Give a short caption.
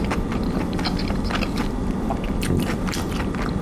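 Close-miked eating: chewing and biting on chicken, noodles and bell peppers, a steady run of small wet mouth clicks.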